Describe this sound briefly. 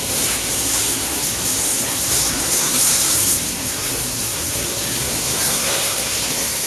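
Car-wash water hoses spraying onto cars, a steady hiss with a low, steady hum underneath.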